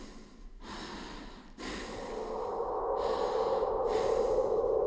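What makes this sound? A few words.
breathing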